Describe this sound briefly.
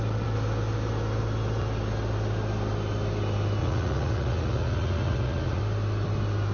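Heavy diesel engine of an earthmoving machine running steadily at a constant low pitch, with small rises and falls in engine note.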